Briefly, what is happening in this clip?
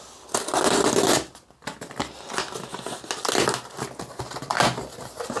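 Scissors cutting open a package, with snips and clicks, and the packaging tearing and crinkling.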